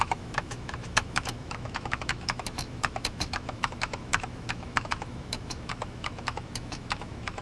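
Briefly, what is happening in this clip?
Typing on a computer terminal keyboard.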